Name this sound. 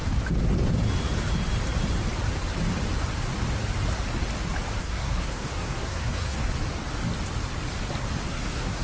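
thunderstorm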